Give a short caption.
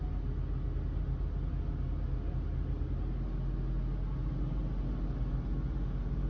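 Twin inboard diesel engines of a 43 ft Albin trawler running steadily, a continuous low drone heard from inside the pilothouse.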